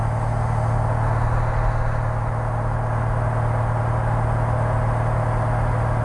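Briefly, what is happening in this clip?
Steady drone of a Cessna L-19 Bird Dog's six-cylinder Continental O-470 engine and fixed-pitch propeller in cruise, heard inside the cockpit.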